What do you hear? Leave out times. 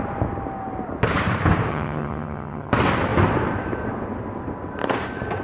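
Fireworks display.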